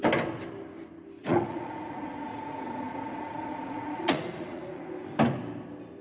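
Colchester Student gap-bed lathe: its headstock levers clunk sharply four times over a steady motor hum. Between the second and third clunks the spindle gearing runs for about three seconds with a steady whine, starting and stopping with those clunks.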